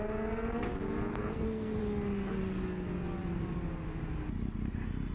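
Kawasaki motorcycle engine pulling, with a gear change about half a second in. The revs then fall slowly as the bike slows, and near the end the engine note drops away under wind and road noise.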